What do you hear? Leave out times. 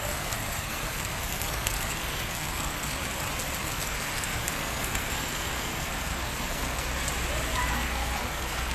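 Steady rain falling on wet pavement: an even hiss with scattered drop ticks.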